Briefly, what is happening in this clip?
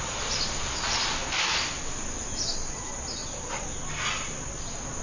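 Steady high-pitched buzz of cicadas over street ambience.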